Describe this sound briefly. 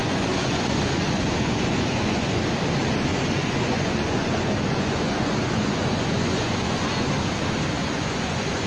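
Water pouring through open dam spillway gates, a steady, unbroken rushing noise.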